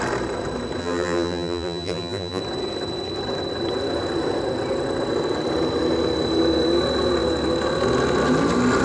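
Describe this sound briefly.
Electric motor and geared drivetrain of an RC4WD Trail Finder 2 scale crawler whining as it crawls over dirt, the pitch rising and falling with the throttle.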